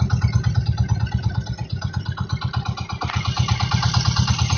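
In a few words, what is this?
boat engine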